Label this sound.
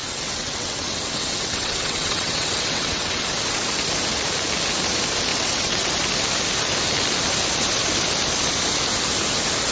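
ice blaster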